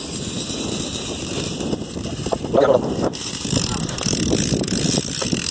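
Fishing reel being cranked in with a fish on the line, over a boat's running engine and wind on the microphone. A short shout comes about halfway through.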